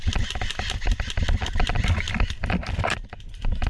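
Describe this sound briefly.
Fast, irregular footsteps crashing through leaf litter and undergrowth, with a heavy rumble of wind and handling noise on the body-worn camera's microphone.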